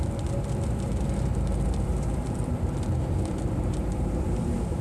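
Steady low rumble inside the cabin of a bus on the move: engine and road noise.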